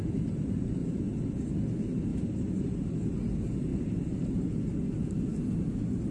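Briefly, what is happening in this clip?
Steady, low cabin noise of an airliner in flight: engine and airflow noise heard from inside the passenger cabin.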